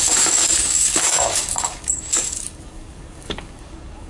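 Silver coins poured out of a wicker basket onto a cloth-covered table, clinking and jingling in a dense clatter for the first two and a half seconds or so, then a few scattered clinks as the last coins settle.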